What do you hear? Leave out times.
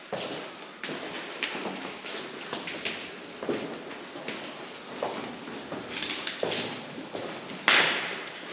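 Footsteps and scuffs over a debris-strewn floor.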